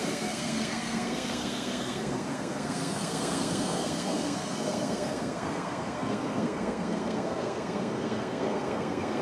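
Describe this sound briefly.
JR 201 series green electric commuter train pulling slowly into the station, its running noise steady throughout.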